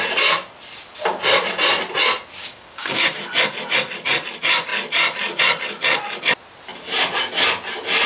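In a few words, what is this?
rasp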